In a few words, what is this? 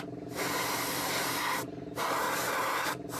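airbrush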